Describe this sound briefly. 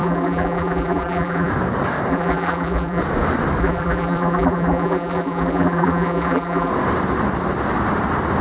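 Oil train tank cars rolling past close by: a loud, steady rumble of steel wheels on rail, with a clickety-clack over the rail joints.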